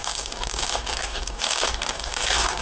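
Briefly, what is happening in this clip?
Foil wrapper of a 1986 Sportflics baseball card pack being torn open and peeled off the cards.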